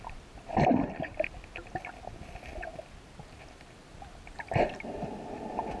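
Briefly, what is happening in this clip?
Muffled underwater sound of a hand digging through sand and stones on the sea bottom: scattered clicks and knocks of rocks.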